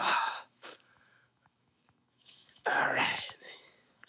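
A man's two loud, short bursts of breath close to the microphone, one at the start and one about three seconds in, each about half a second long.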